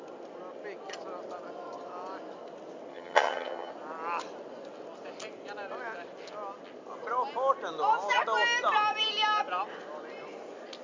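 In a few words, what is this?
curling stone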